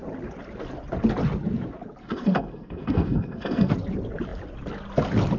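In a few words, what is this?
water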